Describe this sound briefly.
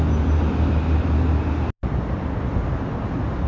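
Steady freeway traffic noise: a constant tyre hiss with the low drone of heavy trucks' diesel engines passing.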